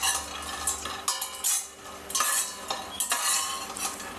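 Steel spoon stirring chopped almonds around a dry stainless-steel pan, with irregular scrapes and clinks of metal on metal and nuts sliding over the pan as they are dry-roasted.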